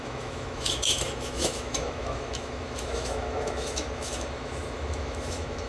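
Kitchen shears cutting through the backbone and rib bones of a whole raw chicken. A few sharp snips, the loudest about a second in, then fainter clicks as the blades work along the carcass.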